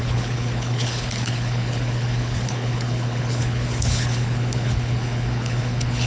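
Scattered light metallic clicks and taps, the sharpest about four seconds in, as a small hand tool works bearings down a steel pump shaft into the seat ring holder, over a steady low hum.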